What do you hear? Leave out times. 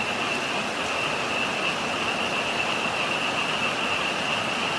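A dense chorus of frogs calling without pause, merging into one steady high-pitched drone, over the even hiss of heavy typhoon rain.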